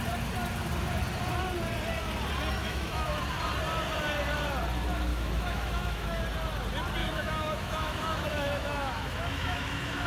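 Convoy of army trucks driving slowly past, their engines a steady low rumble, under the chatter of many onlookers' voices.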